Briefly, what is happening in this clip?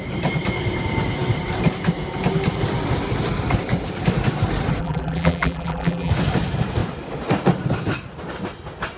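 JR Kyushu 303 series electric train pulling out and passing close by, its wheels clicking over the rail joints.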